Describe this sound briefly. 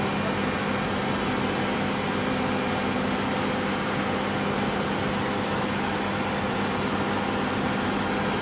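Steady droning hum of machinery in a hangar, with a constant low tone under an even hiss, unchanged throughout.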